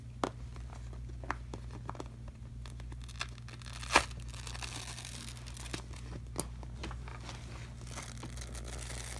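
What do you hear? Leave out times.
Cardboard packaging sleeve being handled and pulled off a packaged shower curtain.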